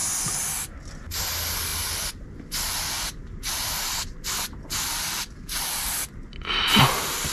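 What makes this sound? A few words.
spray can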